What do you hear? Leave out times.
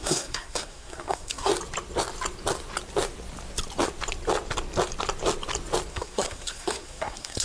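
Close-miked eating of sauce-coated flat glass noodles.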